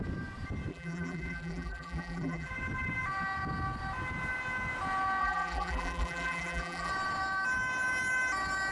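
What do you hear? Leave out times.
Two-tone sirens of Dutch ambulances, alternating between a high and a low note, with more than one siren sounding at once over road-traffic rumble.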